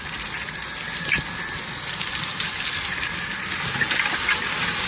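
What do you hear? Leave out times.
Amazone Catros disc harrow cutting through dry corn stubble behind a quiet electric tractor: a dense crackling, rustling patter of stalks and soil with a few sharp clicks.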